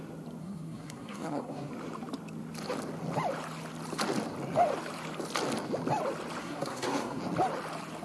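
A small boat being rowed after a downed duck: rhythmic oar strokes about every 0.7 seconds, starting about three seconds in, over a steady low hum.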